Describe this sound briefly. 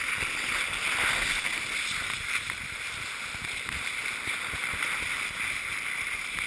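A sled sliding down a snowy, slushy street, a steady scraping hiss of the sled over snow and ice.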